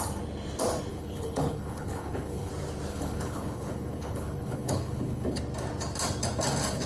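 Scattered clicks and light knocks of a steel smooth rod and printed plastic parts being handled, as the rod with its LM8UU linear bearings is forced down into a tight printed bar clamp, over a low steady hum.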